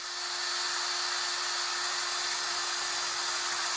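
DeWalt 18-volt cordless drill running at one steady speed, drilling a mounting hole in a metal gate post: an even whirring hiss with a constant hum that never changes pitch.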